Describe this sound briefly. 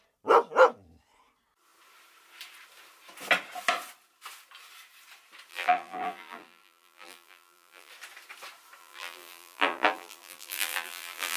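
Kitchen countertop handling sounds: objects set down and moved.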